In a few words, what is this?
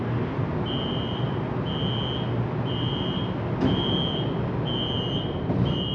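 train door buzzer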